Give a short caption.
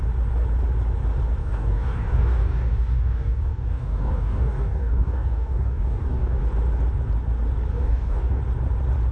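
Wind on the microphone of a handlebar-mounted camera on a road bike descending at about 50 km/h: a loud, steady, deep rumble, with rushing road noise over it.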